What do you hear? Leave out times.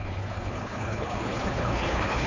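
Outdoor night ambience.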